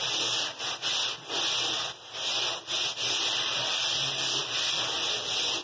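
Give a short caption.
A Barbicide disinfectant wipe in a gloved hand rubbing across the top of a treatment bed in quick, repeated back-and-forth strokes, a soft hissing swish that dips briefly between strokes.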